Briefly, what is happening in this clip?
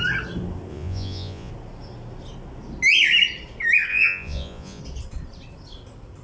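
Cockatiel singing.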